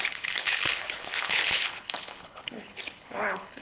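Wrapper of a 1988 Topps football sticker pack crinkling and tearing as it is ripped open by hand, busiest in the first two seconds and then dying down.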